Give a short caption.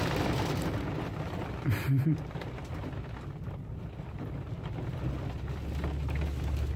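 Husky puppy playing with a toy.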